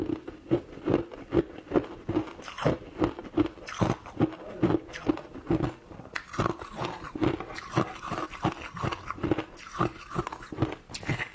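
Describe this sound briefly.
Hard ice cubes being bitten and chewed close to a clip-on microphone: crisp crunching and cracking in a steady chewing rhythm.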